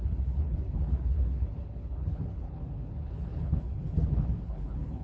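Hong Kong Light Rail car running along its track, a steady low rumble heard from inside the passenger cabin.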